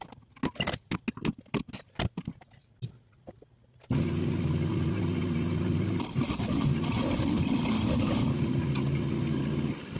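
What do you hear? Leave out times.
Scattered metallic clinks and knocks as an aluminium cube is fitted into a metal lathe's chuck.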